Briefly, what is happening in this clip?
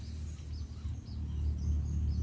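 Wind rumbling on the microphone.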